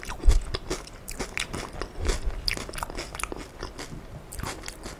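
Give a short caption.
Crisp panipuri (golgappa) shells crunching.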